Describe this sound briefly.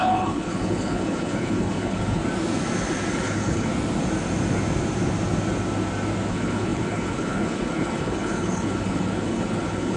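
Kintetsu 15400 series 'Kagirohi' electric train standing at the platform with a steady low electrical hum.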